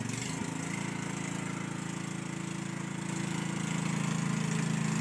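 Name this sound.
diesel engine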